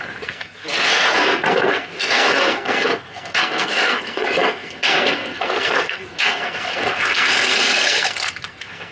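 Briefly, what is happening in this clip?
Metal pans scraping and clanking against wet concrete mix as it is scooped up and loaded, in a run of irregular scrapes and knocks.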